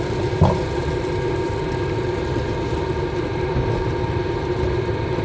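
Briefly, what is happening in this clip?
A steady mechanical hum.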